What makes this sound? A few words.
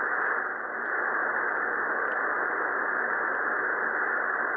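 radio receiver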